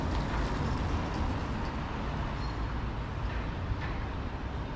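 Steady road traffic noise on a busy city street: a continuous low rumble of passing vehicles with no single vehicle standing out.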